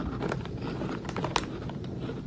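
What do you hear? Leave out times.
Crunching as a large fried pork skin (Baken-Ets honey mustard) is bitten and chewed.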